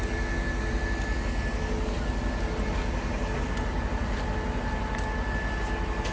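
Railway track maintenance vehicle running steadily: a deep, even rumble with a thin steady whine over it.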